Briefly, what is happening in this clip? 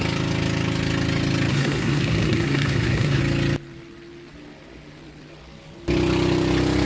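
Engine of a motorised bangka outrigger boat running steadily under way, loud and even.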